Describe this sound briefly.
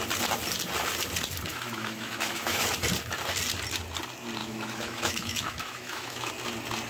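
Shark vacuum cleaner running over a carpet, its motor a steady hum while dry debris rattles and crackles up the nozzle into the clear bin.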